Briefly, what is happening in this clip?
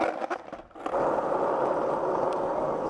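Lou mini electric skateboard's small wheels rolling over rough asphalt. A few clattering knocks come as it gets going.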